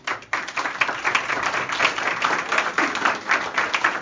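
A crowd applauding with dense, steady clapping that starts right away.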